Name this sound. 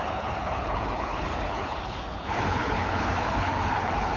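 road traffic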